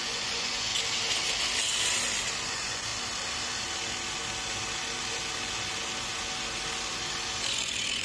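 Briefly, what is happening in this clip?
Cordless angle grinder cutting into a brick: a loud, steady grinding whine as the spinning disc bites the masonry.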